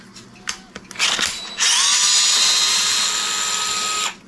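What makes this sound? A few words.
cordless screwdriver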